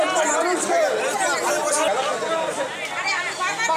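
Several people talking at once in a close group: overlapping chatter.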